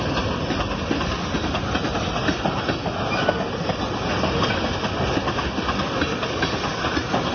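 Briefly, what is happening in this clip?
Freight train cars rolling past close by: tank cars, covered hoppers and steel coil cars, their wheels running over the rails in a steady, unbroken noise.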